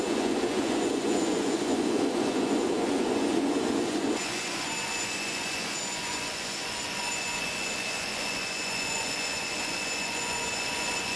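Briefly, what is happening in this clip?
Steady running of a small aircraft gas turbine, the 737's auxiliary power unit, with a deep rush under a high steady whine.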